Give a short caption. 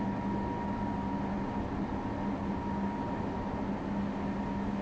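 Meitetsu 3500 series IGBT-VVVF electric train heard from inside the car, running at a steady speed. A steady whine sits over the rumble of the wheels on the rail.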